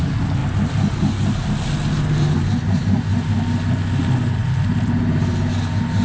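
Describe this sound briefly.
Sportfishing boat's inboard engine running with a steady low hum as the boat moves through the sea.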